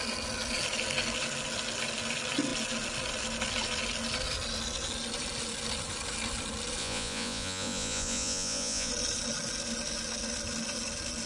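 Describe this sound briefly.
Water flowing under pressure through the pipework of a drip-irrigation headworks: a steady rushing hiss with a faint steady hum beneath it.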